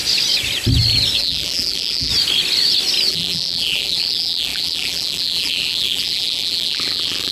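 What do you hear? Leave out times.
A dense chorus of many birds chirping and singing at once, overlapping calls without a break, with a few low thumps.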